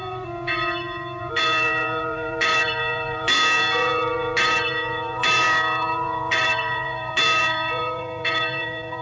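Several church bells ringing together at different pitches, a new stroke about once a second, each one ringing on into the next. The peal grows louder about one and a half seconds in.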